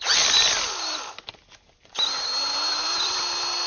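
Cordless drill-driver spinning a 13 mm socket to back a front bearing retainer bolt out of a T5 five-speed's aluminium case. It makes two runs: a short one that winds down in pitch, then a steady run of about two seconds that stops suddenly.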